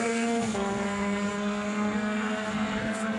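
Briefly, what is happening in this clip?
A BRDC British Formula 3 single-seater's engine at racing speed. The note climbs steeply and drops sharply at each gear change, over and over, with stretches held at a steady pitch between.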